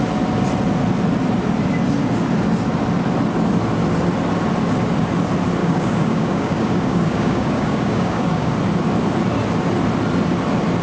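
Motor launch under way: its engine drones steadily, with water rushing along the hull.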